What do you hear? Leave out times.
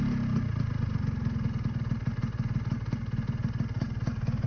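Yamaha RX135 two-stroke single-cylinder engine running through a catalytic silencer whose internals have been altered for more sound.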